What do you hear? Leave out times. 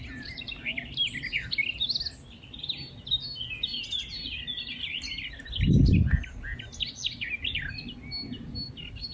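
Several songbirds singing and calling together, a dense mix of chirps and trills that hardly pauses, over a low rumble that swells and fades.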